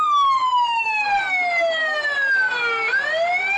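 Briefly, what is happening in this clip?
Wailing siren.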